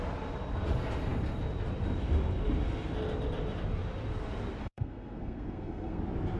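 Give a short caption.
Container freight trains passing close by: a steady rumble and clatter of the wagons.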